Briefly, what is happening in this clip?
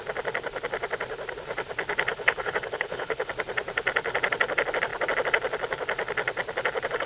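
Dense, rapid clicking and rattling picked up underwater by a camera being towed on a trolling line with a crankbait. It keeps up steadily throughout.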